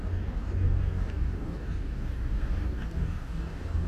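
Low, steady rumble of road traffic on a city street.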